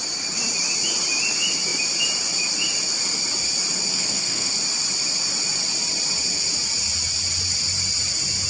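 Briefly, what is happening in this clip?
Tropical forest ambience: a steady high-pitched insect drone, with short runs of bird chirps now and then.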